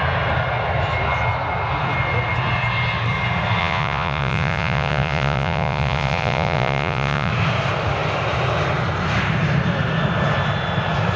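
Ryanair Boeing 737-800's twin CFM56 turbofan engines at take-off thrust: a steady, loud jet roar with deep rumble and a faint whine as the airliner accelerates down a wet runway on its take-off roll.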